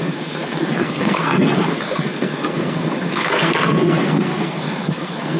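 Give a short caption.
Water lapping and moving around a small boat on the river, with scattered light knocks against the hull.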